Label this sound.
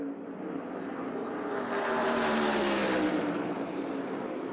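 race car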